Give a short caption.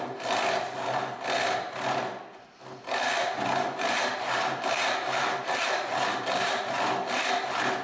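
Hand rip saw, a Disston D8 with 5.5 points per inch, cutting down the grain of a board in even back-and-forth strokes.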